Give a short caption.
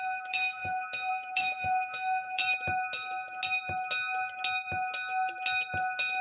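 Small swinging bronze bell ringing with its new clapper, which strikes quickly and evenly over and over while the bell's tones ring on without a break.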